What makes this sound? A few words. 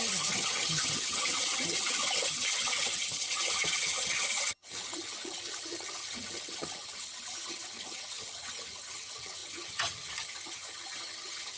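water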